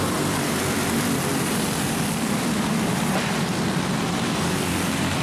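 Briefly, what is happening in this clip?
A pack of racing karts' small engines running together around an indoor track, a steady, dense drone with no let-up.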